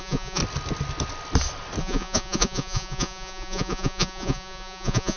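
Typing on a computer keyboard: a run of quick, irregularly spaced key clicks.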